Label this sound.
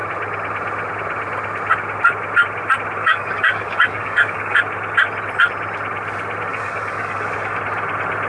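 turkey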